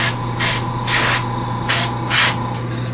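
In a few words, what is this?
airbrush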